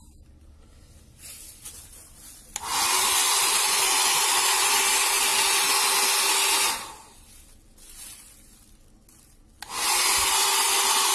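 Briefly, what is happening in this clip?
Nova NHP-8100/05 1200 W hair dryer running: a steady rush of air with a motor whine.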